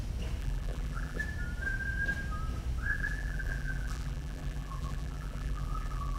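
A person whistling a short tune, a string of sliding notes from about half a second in until near the end, faint over a steady low hum.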